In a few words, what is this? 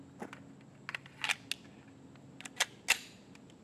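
pistol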